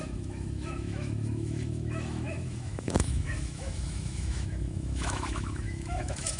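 Short repeated animal calls over a steady low rumble, with two sharp knocks, one about three seconds in and a louder one near the end.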